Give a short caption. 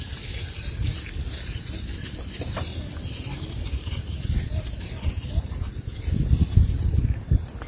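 Pre-pressurised hand-pump foam sprayer (IK Foam Sprayer 1.5) hissing as it sprays thick foam onto a car wheel and tire.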